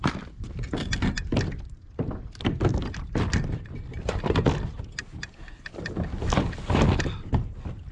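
Repeated knocks and thuds on a plastic sit-on-top kayak hull as a person steps off a wooden dock into it and sits down, with wind rumbling on the microphone.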